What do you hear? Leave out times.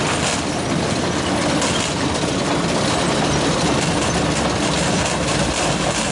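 Sugar beet rescreener running: its conveyors and vibrating shaker give a constant mechanical din.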